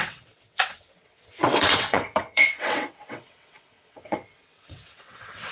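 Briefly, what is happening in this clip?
Knocks and clatter of an electric kettle and ceramic mugs being handled on a worktop.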